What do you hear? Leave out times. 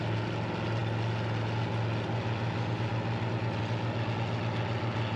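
Large John Deere diesel tractor running steadily under load as it pulls a disc harrow through dry soil: a continuous, even engine drone.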